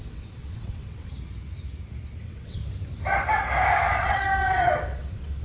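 A rooster crows once, about two and a half seconds in, a call of just under two seconds that drops in pitch at the end. Faint small-bird chirps sound in the background.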